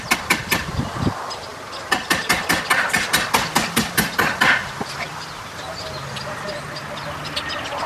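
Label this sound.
clicking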